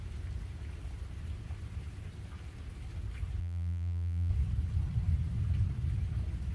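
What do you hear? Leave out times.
Steady rain falling during a night thunderstorm.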